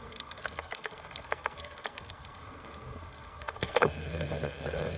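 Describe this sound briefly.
Underwater sound: a steady fine crackle of many small clicks.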